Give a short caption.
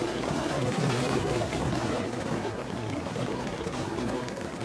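Car driving fast, heard from inside the cabin.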